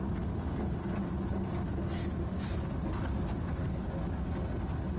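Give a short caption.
Diesel engine of a small narrow-gauge forest railway locomotive (No. 142) running steadily, heard from inside its cab as it travels, with the wheels rolling on the rails.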